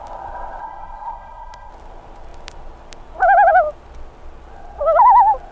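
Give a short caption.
Common loon calling.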